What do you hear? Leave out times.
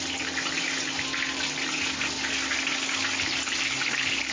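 Battered mushrooms and vegetables deep-frying in hot oil in a wok: a steady sizzle.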